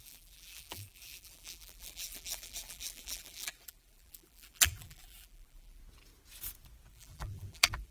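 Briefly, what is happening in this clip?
Handling noise from a rusty pre-war JEP clockwork locomotive turned over in gloved hands: rubber gloves rustling, with scattered small metallic clicks and knocks from its seized parts.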